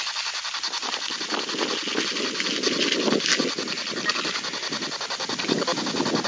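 SB7 spirit box sweeping through radio stations: static hiss chopped into rapid, evenly spaced bursts, with brief fragments of radio sound.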